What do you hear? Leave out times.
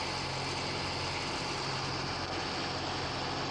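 Steady, unchanging drone of a running engine with a low hum that fades in and out.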